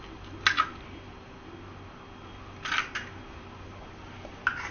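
An egg being cracked and opened over a plastic mixing bowl: a sharp click of shell just under a second in, then a quick pair of clicks about three seconds in.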